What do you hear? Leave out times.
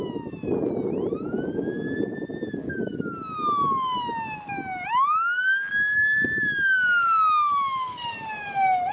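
Wailing siren on the '00' course car, a Maxus T50, that runs the rally stage ahead of the competitors, warning spectators.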